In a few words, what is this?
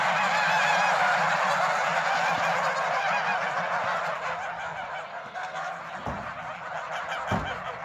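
goose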